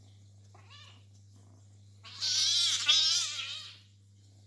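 Domestic cat yowling: a short wavering cry about a second in, then a loud, long, wavering yowl lasting nearly two seconds, and another cry beginning at the very end.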